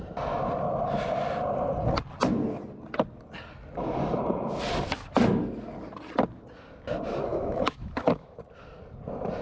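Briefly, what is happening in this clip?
Skateboard wheels rolling over concrete, broken again and again by sharp clacks and slaps of the board: tail pops, landings and the deck or trucks striking ledges and the ground.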